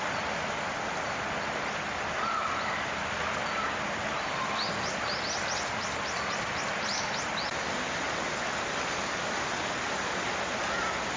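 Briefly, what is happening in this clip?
Steady outdoor background noise, an even hiss like wind or distant traffic.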